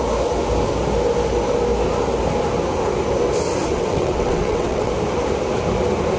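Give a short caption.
Rotary veneer peeling machine running while it peels a log into core veneer for plywood.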